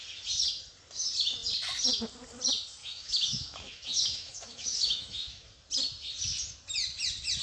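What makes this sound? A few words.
birds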